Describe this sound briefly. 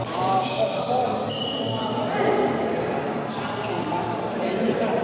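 Badminton rackets striking the shuttlecock in a rally, sharp hits at irregular intervals echoing in a large hall, with voices talking throughout.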